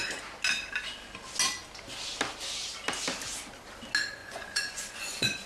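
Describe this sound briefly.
Cutlery clinking against plates and dishes during a meal: a dozen or so irregular sharp clinks with a short ring.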